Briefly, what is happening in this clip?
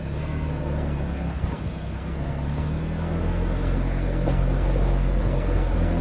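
Mitsubishi Delica D:5's 2.2-litre four-cylinder turbodiesel engine running while the vehicle drives a rough forest road: a low drone whose pitch steps up and down with engine speed.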